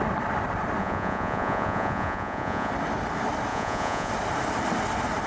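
Audi A5 Cabriolet driving along a road: steady engine and tyre noise, with a hiss that grows in the second half.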